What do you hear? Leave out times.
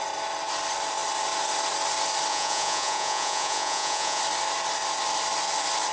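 Airbrush spraying paint.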